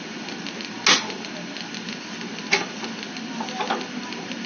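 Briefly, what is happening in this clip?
Ethernet cable's RJ45 plug being worked into a TP-Link network switch's port: a few light plastic clicks.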